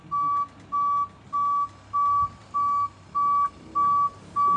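Delivery truck's reverse alarm beeping steadily in a single high tone, about eight evenly spaced beeps, as the truck backs up.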